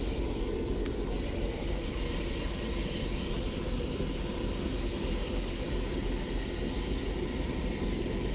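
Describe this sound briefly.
Helicopter engine and main rotor running on the ground before lift-off, heard from inside the passenger cabin.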